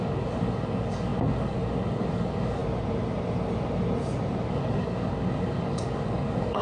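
Beer being poured from a can into a glass against a steady background hum, with two sharp knocks, one about one and a half seconds in and a louder one near the end.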